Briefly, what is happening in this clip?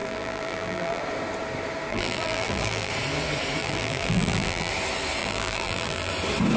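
Steady hum of a fiber laser marking machine.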